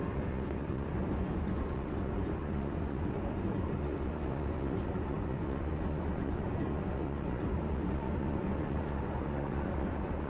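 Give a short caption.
Paddle steamer Waverley under way, its triple-expansion steam engine and paddle wheels making a steady low drone with a rushing noise over it.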